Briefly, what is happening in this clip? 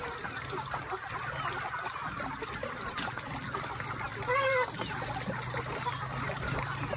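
A large flock of young chickens clucking and calling without pause.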